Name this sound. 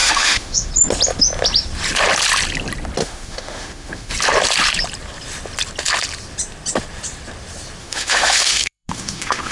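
water splashing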